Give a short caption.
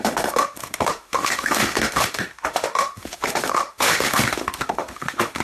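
Plastic sport-stacking cups (Speed Stacks) rapidly stacked and unstacked on a stack mat during timed stacking runs: fast, dense clattering and clicking of cups knocking together. A few scattered clicks come first.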